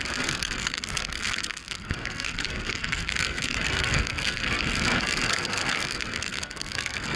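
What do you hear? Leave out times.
Wind-driven heavy rain hitting the camera and waterproof clothing in storm-force wind, a dense steady hiss of fine drop ticks over the low rumble of wind buffeting the microphone.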